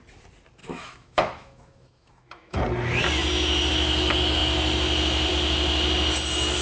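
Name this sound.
table saw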